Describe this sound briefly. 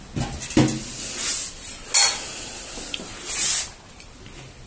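Hands patting and rubbing oil over a sheet of dough on a countertop, a string of soft short taps.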